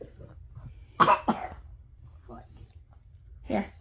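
A person coughing, two quick harsh coughs about a second in.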